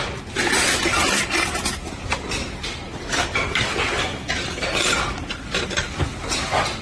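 Small metal snap-in ceiling-mounting clips clinking and clattering as they are handled and set down on a workbench: irregular light knocks, the sharpest about one and a half seconds in.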